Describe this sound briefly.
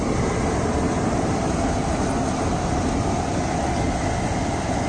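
Tractor-mounted combine harvester (Standard TSC-5B on a John Deere 5310 tractor) running steadily under load as it cuts and threshes tall white country corn, the engine and threshing gear making a loud continuous mechanical noise with a faint steady whine.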